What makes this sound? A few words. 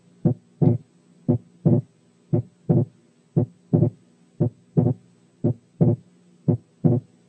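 heartbeat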